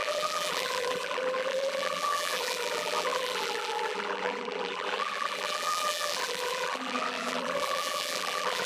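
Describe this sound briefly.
Formula 1 car engines running at high revs, several at once, their pitch rising and falling as they accelerate and lift.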